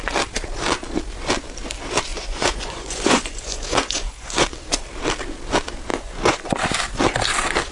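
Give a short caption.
Close-miked crunching and chewing of mouthfuls of frozen shaved ice: a dense, continuous crackle of ice crystals breaking between the teeth.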